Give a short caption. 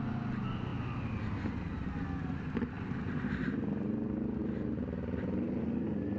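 Motorcycle engines running under way, the nearest the CFMoto 400NK's parallel-twin engine through an aftermarket muffler, with other bikes close by. The pitch rises and falls again and again with throttle and gear changes.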